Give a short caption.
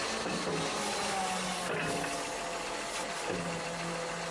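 Komatsu WA320-6 wheel loader's Cummins diesel engine running at low revs, with a whine that rises and falls as the bucket is worked, and a few sharp clunks.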